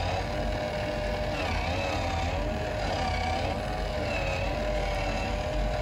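Small electric motor of a coin-eating face piggy bank running as the mouth chews and swallows a coin, a steady hum with a whine that wavers up and down.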